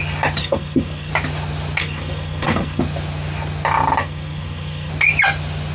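Dry-erase marker writing on a whiteboard: a run of short squeaky strokes and taps as letters are drawn, with a louder, longer scratchy stroke near the end. A faint steady low hum sits underneath.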